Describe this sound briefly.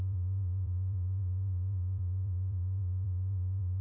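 A Fender bass guitar amplifier, turned face-up, plays one steady, loud, very low bass tone with faint higher overtones.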